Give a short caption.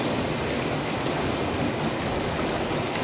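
Sea waves washing over and splashing among shoreline rocks: a steady hiss of surf, with a few slightly louder splashes.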